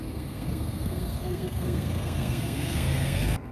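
Road traffic on a multi-lane road: a steady rumble of tyres and engines that builds as a vehicle passes, then cuts off abruptly near the end.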